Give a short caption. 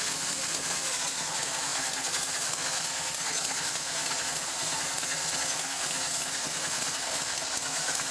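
Vintage Indian motorcycle engine running steadily, with a fast, even firing beat that holds throughout.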